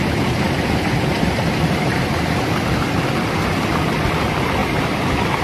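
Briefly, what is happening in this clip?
Shallow mountain stream rushing and splashing over rocks in small cascades, a steady rush of water.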